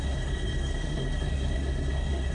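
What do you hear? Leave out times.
Helicopter in flight heard from inside the cabin: a steady, loud low drone from the rotor and engine.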